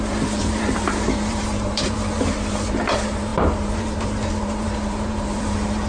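A cloth wiping a plastic toilet seat, with a few light plastic clicks and knocks as the seat is handled, the sharpest just under three and a half seconds in, over a steady low hum.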